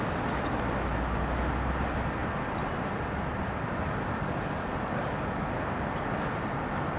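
Steady rumble and hiss of distant road traffic, with wind buffeting the microphone.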